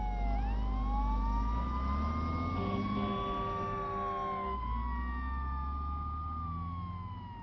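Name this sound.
fire truck siren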